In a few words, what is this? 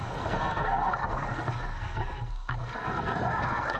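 diver breathing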